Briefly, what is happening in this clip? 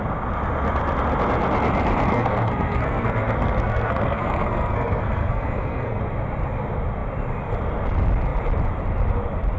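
A train rolling past.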